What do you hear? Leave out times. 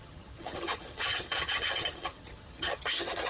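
A new heater core in its foam seal rubbing and scraping against the HVAC box as it is pushed into a pocket where it doesn't quite fit.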